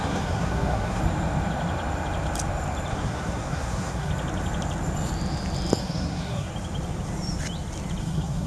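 Class 153 diesel railcar running away into the distance: a low steady rumble that fades gently. Birds chirp and trill over it.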